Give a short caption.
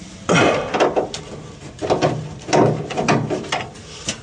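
A screwdriver turning out the cover screws of an AO Smith tankless water heater, and the unit's sheet-metal front cover being handled. It gives irregular clicks and knocks.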